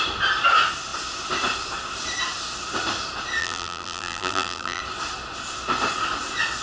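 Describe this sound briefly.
Cabin noise of a JR Shikoku 1500-series diesel railcar running on the line: a steady rumble with a high, steady whine and irregular clacks as the wheels pass over rail joints.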